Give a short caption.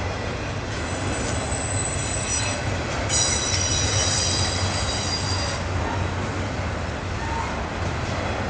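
Double-stack intermodal freight cars rolling past on the rails, a steady rumble and clatter of wheels on track.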